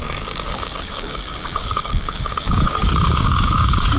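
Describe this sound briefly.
Wind buffeting the camera microphone on a small fishing boat in stormy weather.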